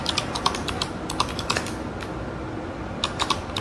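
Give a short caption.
Typing on a mechanical keyboard: fast, irregular runs of sharp key clicks.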